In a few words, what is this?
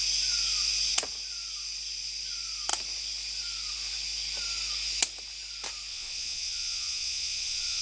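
insects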